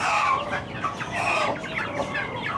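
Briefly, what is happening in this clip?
A flock of half-grown Aseel chicks clucking and peeping in many rapid, overlapping short calls.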